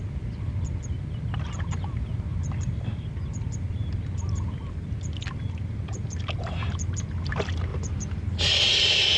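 Hands working in a small water-filled mud hole, with faint wet clicks and squelches over a low rumble. About eight and a half seconds in, a loud splash of water lasts about a second, as water is thrown against a plastic basin.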